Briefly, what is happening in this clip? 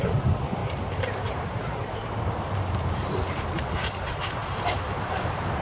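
A Newfoundland dog mouthing and tugging at a log hung on a rope: scattered knocks and clicks of teeth and wood.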